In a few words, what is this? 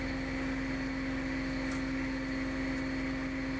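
truck engine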